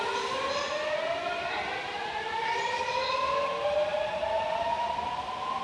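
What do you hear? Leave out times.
Seoul Line 8 subway train pulling out of the station.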